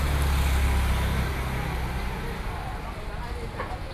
Gongyuan Rd., Luodong Township - traditional market
Walking in different neighborhoods, Walking through the traditional market, Traffic Sound
Sony PCM D50+ Soundman OKM II
27 July 2014, 10:45